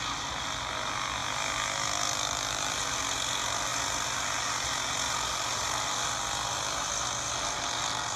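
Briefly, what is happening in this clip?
Several racing karts' small engines running at race speed, a steady continuous engine noise without breaks.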